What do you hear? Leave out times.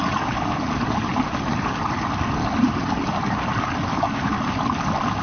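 Small mountain stream spilling over rocks in a short cascade into a pool: a steady rush and splash of running water.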